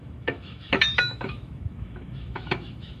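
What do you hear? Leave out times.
Wrench and metal parts clinking and knocking in irregular sharp strikes while the engine's cooling fan and its viscous fan clutch are worked loose and lifted out.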